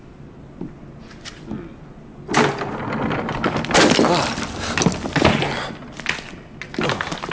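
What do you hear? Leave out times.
Scattered knocks and thuds with gritty scraping and cracking noises.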